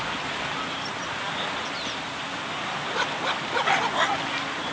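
A dog barking and yipping several times in quick succession, starting about three seconds in, over a steady wash of small waves.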